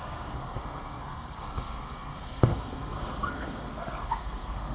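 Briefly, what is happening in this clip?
Fireworks going off.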